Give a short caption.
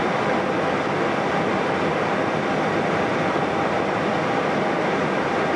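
Steady cockpit noise of an Airbus A320-214 holding on the runway: engines at idle with the air-conditioning and equipment fans making an even hum and hiss.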